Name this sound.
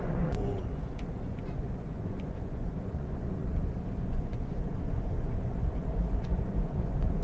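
car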